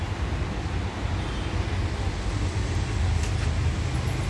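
Steady low background rumble, with a few faint ticks near the middle.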